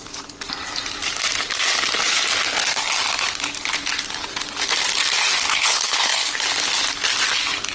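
Thin plastic bags crinkling irregularly as hands open and unwrap the two sticks of a two-part epoxy putty. The crinkling is quieter at first and grows louder after about two seconds.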